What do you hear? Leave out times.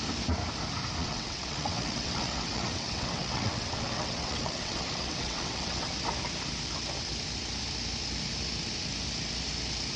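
Hyundai 215 excavator's diesel engine running steadily.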